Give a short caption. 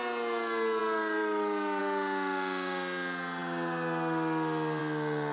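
A quick string of DTMF activation tone beeps.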